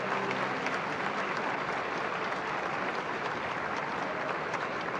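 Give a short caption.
Opera-house audience applauding steadily and at length right after an operatic duet ends, heard on an old live recording.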